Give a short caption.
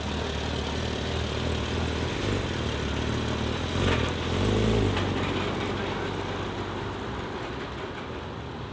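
Porsche 718 Cayman GT4 RS's 4.0-litre naturally aspirated flat-six engine accelerating hard.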